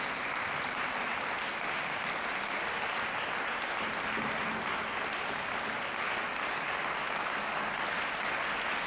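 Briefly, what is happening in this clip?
Concert audience applauding steadily.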